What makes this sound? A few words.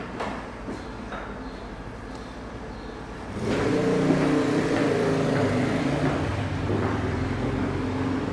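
vehicle engine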